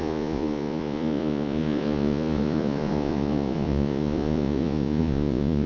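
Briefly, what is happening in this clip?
Ocean surf breaking and washing up the sand close to the microphone, a steady loud rush of water, with wind buffeting the microphone.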